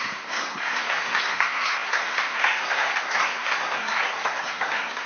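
Audience applauding, a dense patter of many hands clapping at once, tapering off near the end.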